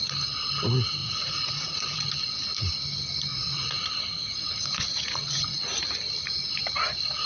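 Steady chorus of night insects such as crickets, a continuous high trilling, with scattered sharp clicks and soft scrapes as termite mushrooms are pulled and handled out of the soil; one louder snap a little past halfway. A brief human murmur comes early on.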